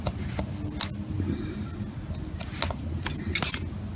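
A few sharp metallic clicks and taps of handling inside an opened iPad 2's metal case, while the old Wi-Fi antenna is pulled free; the loudest comes about a second in, with several more near the end.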